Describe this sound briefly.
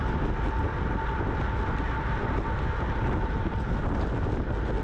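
Wind rushing over the microphone of a bike-mounted camera at racing speed, about 23 mph, a steady rumble mixed with road-bike tyre noise on asphalt.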